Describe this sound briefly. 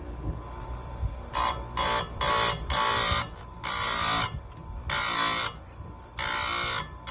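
A bench saw-chain grinder's spinning wheel is brought down onto a chain's cutter tooth again and again, giving a loud high-pitched grind each time it bites. First come four quick touches (bump cuts that keep the tooth cool).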